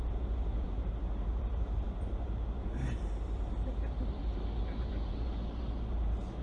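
Steady low rumble of a car driving on a snow-covered road: engine and tyre noise heard from inside the cabin, with a brief faint sound about two and a half seconds in.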